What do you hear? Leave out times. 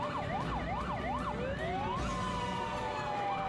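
Ambulance siren in fast yelp mode.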